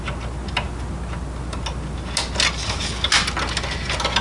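Sharp plastic clicks and taps from hands working the connectors and housing inside a Kyocera FS-4200/4300 laser printer, scattered at first, then a quick cluster with the loudest click about three seconds in.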